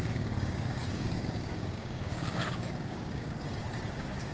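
Low, steady hum of a motor vehicle engine running, easing slightly after the first couple of seconds, with a brief scuff about two and a half seconds in.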